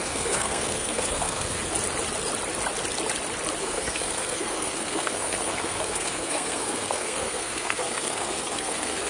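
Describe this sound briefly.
River flowing: a steady, unbroken rush of moving water.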